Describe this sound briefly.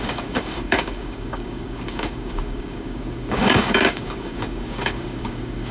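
Light clicks and knocks from a small steel bar-and-bracket part being handled and turned over in the hands.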